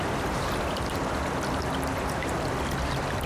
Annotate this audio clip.
20211010 RiuBesòsLleraIlla Traffic Nature Water Nice Pleasant Quiet
Urban Ambience Recording at Besòs River by the riverbank, in front of the island, Barcelona, October 2021. Using a Zoom H-1 Recorder.
Nature, Nice, Pleasant, Quiet, Traffic, Water